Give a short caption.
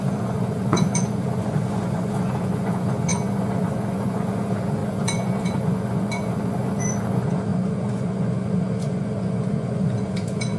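Steady low hum of a kitchen appliance running, with scattered light clinks of cooking utensils against a pot and a ceramic bowl.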